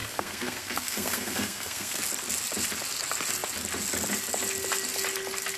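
Close-miked ASMR trigger sounds: a dense, soft crackling of many small clicks and taps over a light rustle. A faint steady tone sounds for about a second near the end.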